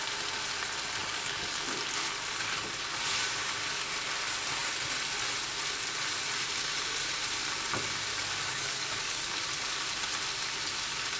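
Chicken, carrots and green capsicum sizzling steadily as they are stir-fried in a frying pan, with a few light knocks and scrapes of a spatula stirring them.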